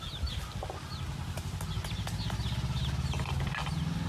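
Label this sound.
chicken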